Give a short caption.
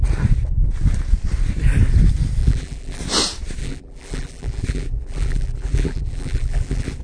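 Low rumble and rustling of someone moving and tumbling in snow.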